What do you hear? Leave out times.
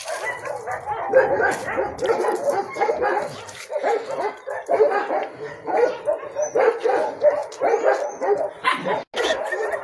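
Many dogs barking at once, a dense overlapping chorus of barks that never lets up.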